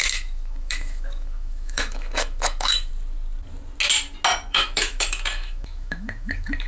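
Sharp clinks and knocks of a glass soju bottle against the glass and table, several in quick succession. Near the end, soju glugs from the bottle into a small shot glass, rising in pitch as the glass fills.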